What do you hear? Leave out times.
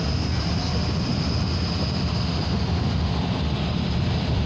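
MSRTC Lalpari bus's diesel engine and tyre noise heard from inside the driver's cabin, running steadily at cruising speed.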